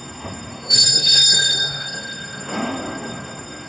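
A small metal bell struck twice in quick succession about a second in, its high ringing tones dying away slowly in a quiet church. A softer, muffled noise follows near the end.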